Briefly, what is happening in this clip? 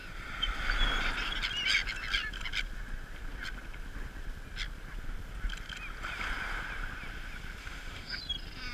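Gulls calling.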